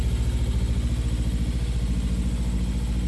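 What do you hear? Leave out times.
2015 Kawasaki Ninja 300's parallel-twin engine idling steadily through a Yoshimura exhaust, warming up.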